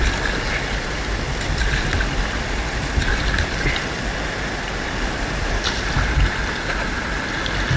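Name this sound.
river rapids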